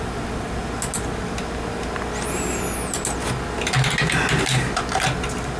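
Typing on a computer keyboard: a couple of keystrokes about half a second in, then a quick run of keystrokes over the second half.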